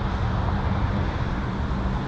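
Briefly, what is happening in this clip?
An engine running steadily nearby: a low, even hum with a constant noise over it.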